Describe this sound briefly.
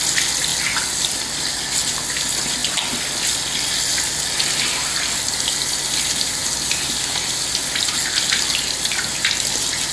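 Kitchen tap running into a sink in a steady stream, with a few light clinks.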